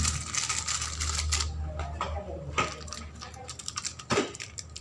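Small plastic sachet of vanilla powder crinkling and rustling as it is handled and shaken out over a stone mortar, followed by scattered light clicks and crackles.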